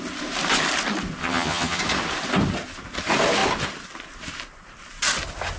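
Nylon truck-bed tent fabric rustling and swishing in irregular bursts as it is pulled up over its poles, with one sharp click about two and a half seconds in.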